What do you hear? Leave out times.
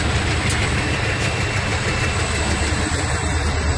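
Rio Grande diesel freight locomotives passing: a low, steady diesel engine rumble from a passing train.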